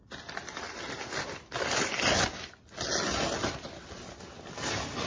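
Brown kraft paper wrapping crinkling and rustling as it is pulled open and crumpled by hand, in several loud bursts, the loudest about one and a half to three and a half seconds in.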